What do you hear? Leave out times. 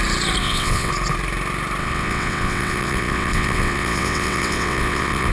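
A go-kart's motor running at speed as it laps, its pitch repeatedly rising and falling, with scattered low knocks and buffeting on the camera mic.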